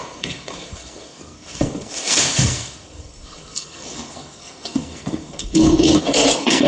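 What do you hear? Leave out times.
Dishes, pans and utensils being handled.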